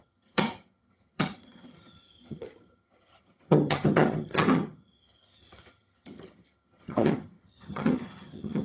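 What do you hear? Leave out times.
Hand tools and engine parts clanking, clicking and rattling at irregular intervals.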